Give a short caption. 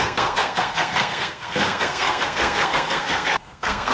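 Hand tools scraping and knocking in wet concrete as it is mixed and worked for a shower slab.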